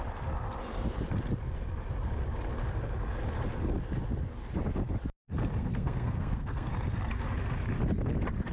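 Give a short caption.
Wind buffeting an action camera's microphone on a mountain bike ridden fast over dirt trail, with tyre noise and frequent knocks and rattles from the bike over bumps.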